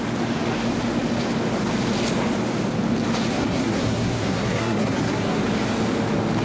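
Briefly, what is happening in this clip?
Fishing boats running fast through an inlet: a steady engine drone over the wash of surf and wind on the microphone.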